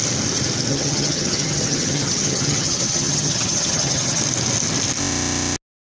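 Rack of lamb sizzling steadily as it sears in a cast iron skillet. It breaks up briefly and then cuts off suddenly near the end.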